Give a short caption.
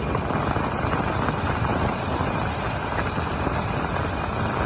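Wind buffeting the microphone over the steady running of a motorcycle travelling at road speed.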